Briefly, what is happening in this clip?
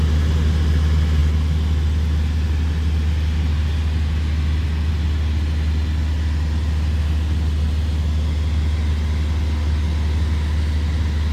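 Light aircraft's engine running steadily in flight, a deep, even drone heard from inside the cockpit.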